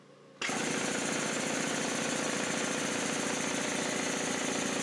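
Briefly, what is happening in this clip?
Hydraulic shop press pump running with a rapid, even chatter as the ram lowers onto a bushing driver.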